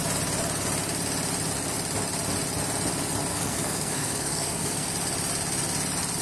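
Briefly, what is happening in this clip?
Hammer mill running steadily under its small single-cylinder diesel engine while crushing glass bottles into powder: an even, loud machine drone with a hiss of grinding glass over the top.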